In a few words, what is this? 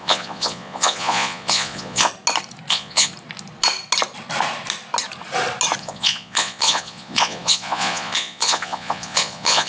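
spoon and bowl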